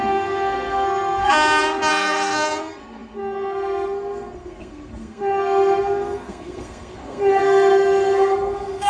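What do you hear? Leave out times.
Indian Railways express train, the Deccan Queen, sounding its locomotive horn in a string of about eight blasts, some in two tones, as it runs through the station without stopping.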